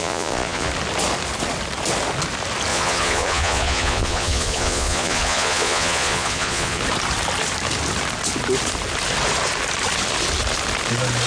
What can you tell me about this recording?
Soundscapes > Nature
Waves beach rain
Sounds of Saména beach in Calanques National Park.
Calanques, beach, nature